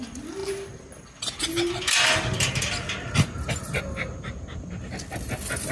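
Dogs making a few short, rising-and-falling whimpers, then a sudden loud sharp sound about two seconds in, followed by light scattered clicks and rustles.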